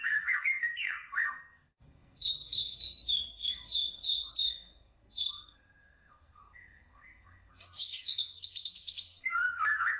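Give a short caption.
White-rumped shama singing loudly: long bursts of rapid, high chattering notes broken by short pauses, with clearer falling whistled phrases in between.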